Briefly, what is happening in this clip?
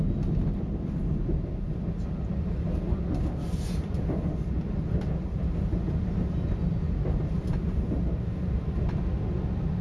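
Cabin noise inside a MAX double-decker Shinkansen train pulling into its terminus: a steady low rumble of wheels and running gear, with a few faint clicks.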